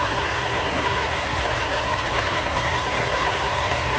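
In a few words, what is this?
motorcycle engine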